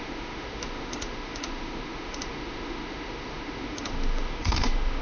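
Computer keyboard and clicks at a desk: a few isolated clicks spaced out at first, then a quick run of key presses about three and a half seconds in, including one heavier knock.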